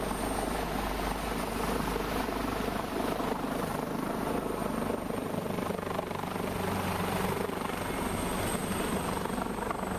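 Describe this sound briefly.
Rescue helicopter flying close by, its engines and rotor running loud and steady with a thin high whine.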